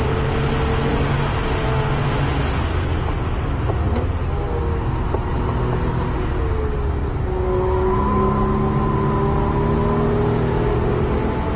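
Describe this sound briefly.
Porsche 996 Carrera 2's 3.6-litre flat-six heard from inside the cabin on a fast lap, with heavy road rumble underneath.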